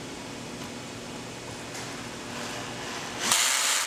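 Steady mechanical hum of workshop machinery. Near the end, a loud burst of hiss lasts about half a second and cuts off abruptly.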